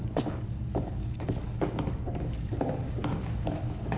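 Boot footsteps on a concrete floor, sharp strikes about two a second, over a low steady hum.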